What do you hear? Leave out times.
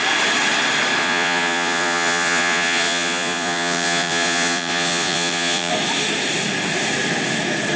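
F-16 Fighting Falcon's single jet engine running at taxi power: a steady high whine over a broad rushing roar.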